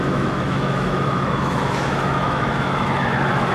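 HO scale model diesel locomotive, an Athearn Genesis SD70M-2, running toward the camera with a train on the layout's track. Its running sound grows louder over the second half under a steady low hum.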